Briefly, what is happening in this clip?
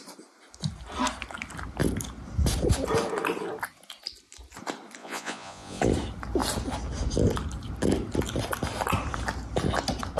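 French bulldog chewing and biting food close up.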